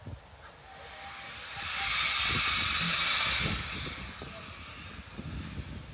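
GWR 5600 Class 0-6-2 tank locomotive No. 6695 letting off steam: a loud hiss swells up about two seconds in and dies away over the next couple of seconds, with low thuds underneath.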